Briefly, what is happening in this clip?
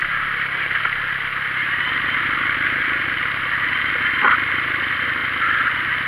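Dirt bike ridden along a rough trail, picked up faintly and muffled by a handlebar-mounted camera.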